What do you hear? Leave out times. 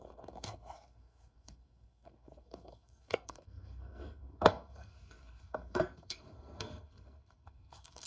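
Hands unwrapping and opening a metal cookie tin: tearing and rustling of the wrapping and paper, with scattered sharp clicks and taps of the tin and its lid.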